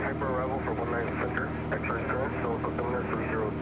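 Cessna 182's piston engine and propeller droning steadily in cruise, heard inside the cabin, with air traffic control radio speech over it.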